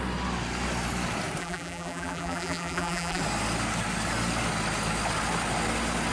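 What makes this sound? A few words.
truck engine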